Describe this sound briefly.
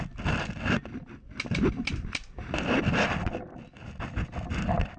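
Branches, twigs and dry leaves scraping and rustling against a hand-held action camera as it is pushed through dense brush, with many short clicks and knocks of handling noise.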